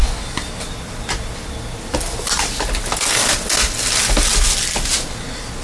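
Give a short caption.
A cardboard trading-card hobby box and its foil packs being handled on a table: scattered taps, knocks and short rustles.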